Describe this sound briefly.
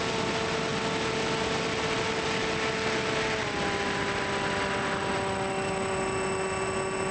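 Small electric RC airplane's motor and propeller whining steadily, picked up by the onboard camera, with wind rushing over the microphone.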